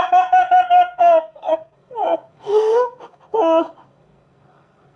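A man laughing hard: a rapid run of high-pitched "ha-ha" bursts, then a few longer, drawn-out laughs and breaths, stopping about four seconds in.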